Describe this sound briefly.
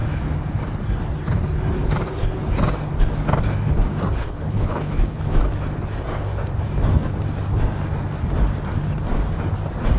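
Wind buffeting the microphone of a rider on horseback, a loud, uneven low rumble, with the horse's hoofbeats faintly under it.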